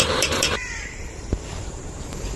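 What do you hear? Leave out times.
Milky tea boiling hard in an aluminium pot: a loud, steady bubbling hiss with occasional clinks of the metal ladle.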